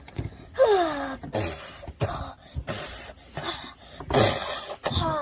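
A person's voice acting out a doll straining to poop: two short moans that fall in pitch, with three breathy, forceful pushes of breath between them, the loudest a little past the middle.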